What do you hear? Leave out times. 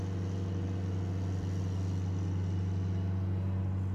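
Caterpillar 336D L ME hydraulic excavator's six-cylinder C9 diesel engine running steadily under working load as the machine digs and swings with a bucket of clay.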